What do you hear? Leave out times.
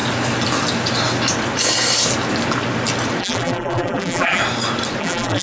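Slurping ramen noodles.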